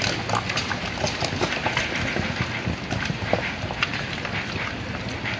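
Loose rocks and stones clattering down a landslide slope: a continuous, irregular run of sharp knocks and clicks.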